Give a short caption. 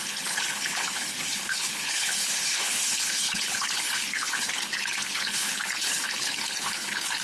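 Pan gravy of duck drippings and cornstarch sizzling in a hot stainless saucepan.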